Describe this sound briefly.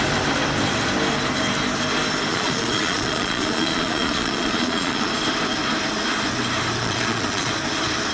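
Metal lathe running steadily while turning a steel bar: an even mechanical noise with two steady whining tones, one middling and one high.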